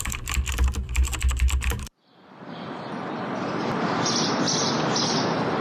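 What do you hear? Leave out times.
Computer keyboard typing.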